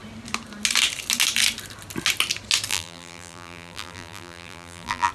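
Snow crab leg shells cracking and crunching: a quick run of sharp cracks about a second in, lasting a couple of seconds, then a few more cracks near the end.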